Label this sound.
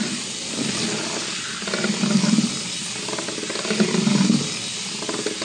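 toy motor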